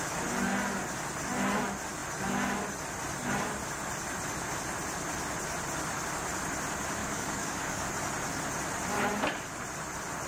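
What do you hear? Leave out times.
1995 Ford LNT8000 roll-off truck's engine running steadily with its hydraulic hoist raised.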